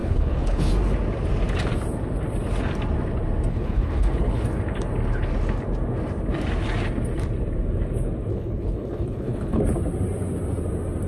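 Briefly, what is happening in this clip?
2010 Land Rover LR4 crawling slowly over rock, its engine running low and steady, with occasional knocks.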